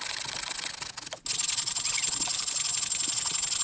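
Bow saw cutting through the trunk of a small standing tree in quick back-and-forth strokes, the teeth rasping in the wood. It breaks off for an instant about a second in, then carries on.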